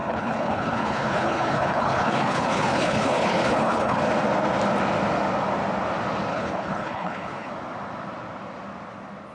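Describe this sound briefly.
A road train with tanker trailers passes at highway speed.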